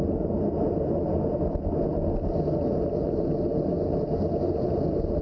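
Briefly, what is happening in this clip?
Wind rushing steadily over the microphone of a camera carried on a bicycle ridden at racing speed.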